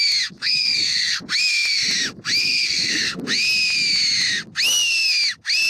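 Stainless-steel Tenterfield-type fox whistle (the SS "spit whistle") blown in a string of loud, piercing squeals. There are about nine in a row, each sliding down in pitch, with short breaks between them: a fox call imitating an animal in distress.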